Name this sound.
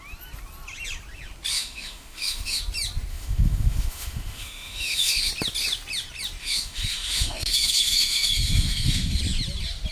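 bird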